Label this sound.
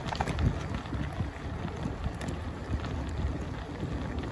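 wind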